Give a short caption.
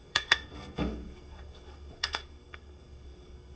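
A few sharp clicks in pairs and a dull knock as tools are handled on a workbench.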